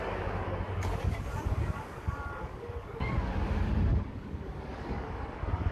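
Wind buffeting a phone microphone outdoors, a gusty low rumble, with a few faint short high sounds in the middle.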